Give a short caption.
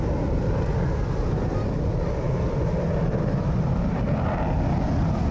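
Eurofighter Typhoon's twin EJ200 turbofan engines running loud at high power with afterburner: a continuous deep jet rumble.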